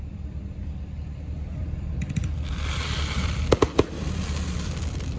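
Aerial fireworks going off: a crackling hiss starts about two seconds in, with three sharp bangs in quick succession near the middle. A steady low rumble runs underneath.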